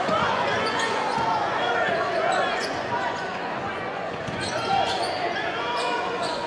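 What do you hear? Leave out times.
Basketball game in a gym: voices shouting over the play, with a basketball bouncing on the wooden court.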